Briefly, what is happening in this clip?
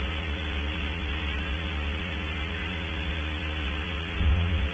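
Steady electrical mains hum with hiss, picked up by a wildlife camera's microphone.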